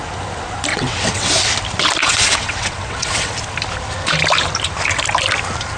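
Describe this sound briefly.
Water splashing, dripping and trickling in a basin of freshly caught live fish, in irregular bursts.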